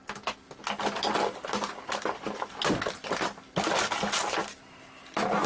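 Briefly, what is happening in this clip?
Rummaging through tools and clutter: an irregular clatter of clicks and knocks from small hard objects being moved about.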